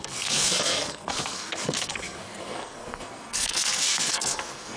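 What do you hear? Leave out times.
Handling noise: irregular clicks, rattles and scrapes.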